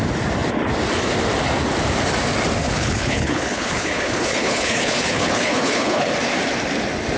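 Small sea waves washing and breaking over a rocky shoreline, with wind buffeting the microphone, heaviest in the first few seconds.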